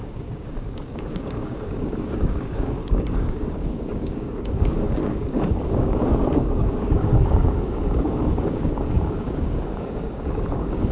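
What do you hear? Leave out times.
Wind buffeting the microphone over the rumble and rattle of a loaded bikepacking bike rolling over rough, rocky trail, with scattered sharp knocks from the bike.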